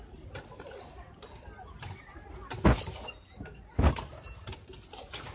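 Wooden rowboat being rowed: the oars knock in their oarlocks against the hull, with water splashing between strokes. There are three sharp knocks, about a second apart, the loudest two near the middle.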